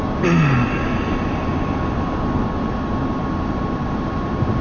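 Steady road and engine noise heard from inside a moving car's cabin, with a faint steady high whine throughout.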